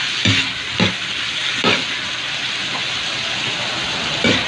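Chicken pieces frying in a large metal wok with a steady sizzle, while a metal ladle stirs them and knocks and scrapes against the wok four times, three in the first two seconds and once near the end.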